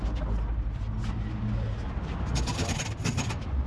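A metal knife blade scraping in quick strokes for about a second, starting about two and a half seconds in, over a steady low rumble.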